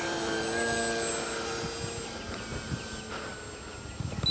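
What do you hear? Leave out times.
The newly fitted stock brushless electric motor and propeller of a Dynam Tiger Moth RC biplane buzz as the model flies past.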